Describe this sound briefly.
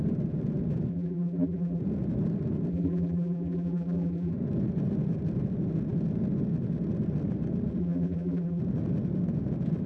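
Steady, low cabin drone of a Boeing 737-800 taxiing, its CFM56-7B engines at low taxi power, heard from inside the cabin over the wing.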